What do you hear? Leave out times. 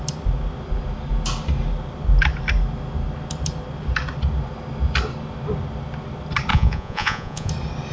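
Irregular clicking of a computer keyboard and mouse, about a dozen sharp clicks, several in quick pairs, over a faint low hum.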